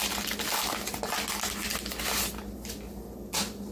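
Foil trading-card booster pack wrapper crinkling as it is torn open by hand, dense crackling for about two and a half seconds, then quieter with one short crackle near the end as the cards are pulled out.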